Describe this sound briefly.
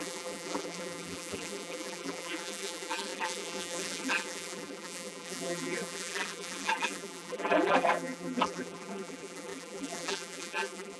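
Small wood fire crackling in a folding metal fire grill: a steady hiss broken by scattered sharp snaps and pops.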